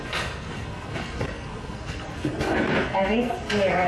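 Small knocks and clicks with some rustling as items are taken out of a car's door pocket and cabin. The sharpest knock comes near the end, followed by a few quiet spoken words.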